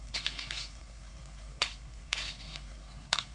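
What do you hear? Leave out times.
Sticky tape being handled and peeled: a few short crinkles and sharp clicks.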